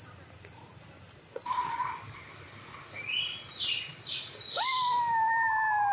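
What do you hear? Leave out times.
Kittens meowing.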